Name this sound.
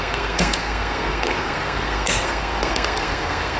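pliers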